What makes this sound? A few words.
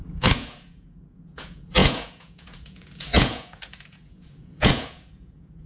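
airsoft pistol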